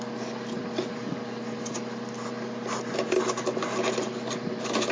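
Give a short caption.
Hands working on a desktop PC case: scattered clicks, rubbing and scraping as cables are tucked in and the side panel is fitted and screwed down.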